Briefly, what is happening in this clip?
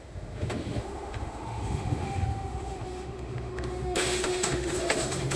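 Vehicle traffic running past.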